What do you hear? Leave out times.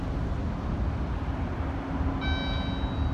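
Steady street traffic noise with an engine's low hum.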